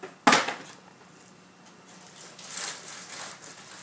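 Paper rustling as a picture book's pages are handled: one sharp rustle about half a second in, then a softer one near three seconds.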